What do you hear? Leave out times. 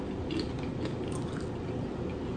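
Biting into and chewing a cream cheese wonton, with a few short crunches scattered through.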